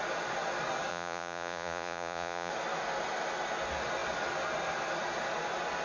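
Handheld hair dryer blowing steadily on its low heat setting, warming the adhesive of freshly applied pedalboard Velcro tape.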